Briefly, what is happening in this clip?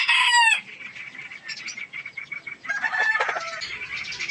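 Domestic chickens calling.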